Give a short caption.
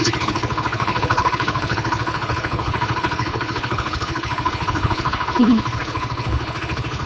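Single-cylinder diesel engine of a walk-behind power tiller running under load, its cage wheels churning a flooded paddy field.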